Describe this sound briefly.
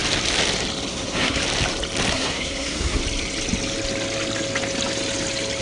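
Water trickling and splashing in a fishing boat's live well, where the aerator pump keeps the water churning.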